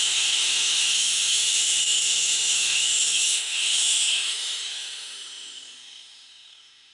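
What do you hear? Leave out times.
Corded DeWalt angle grinder with a thin cut-off disc cutting through steel held in a vise, its whine shifting in pitch as the load on the disc changes.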